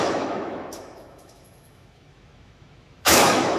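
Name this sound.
pistol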